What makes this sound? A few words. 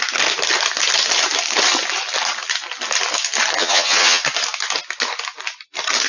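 snack bag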